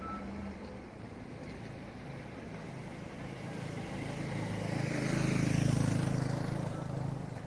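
A car engine running at low revs, growing louder to a peak about five and a half seconds in, then easing off.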